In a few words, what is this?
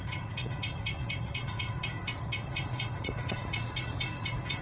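crossing bell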